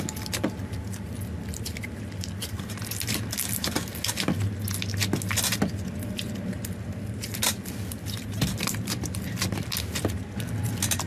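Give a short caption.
Hands squishing and poking slime, giving a run of soft sticky pops and crackles.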